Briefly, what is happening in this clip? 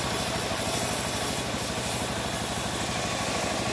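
Homemade bandsaw mill sawing through a teak log: the mill's motor runs steadily while the blade cuts. The hissing of the cut grows brighter and fades in long stretches.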